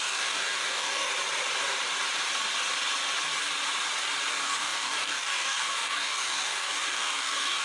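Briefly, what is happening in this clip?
Electric hand mixer running steadily, its beaters whipping egg whites in a stainless steel bowl.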